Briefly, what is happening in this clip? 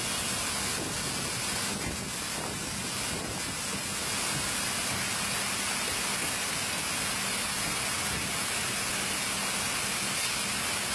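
Folder-gluer line with its automatic box collector running: a steady, loud mechanical noise of belts and rollers over a low, even hum.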